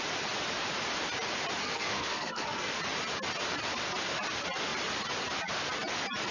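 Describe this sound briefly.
Steady hiss of radio static from an airband receiver between air traffic control transmissions, broken by a few momentary dropouts.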